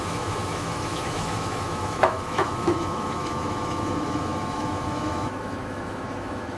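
Ultra tabletop wet grinder running steadily with a motor hum and whine, its stone rollers grinding soaked rice and millet with water into idli batter. A few sharp plastic clacks about two seconds in as the lid is set on.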